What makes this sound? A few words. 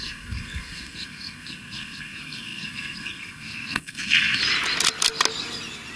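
rifle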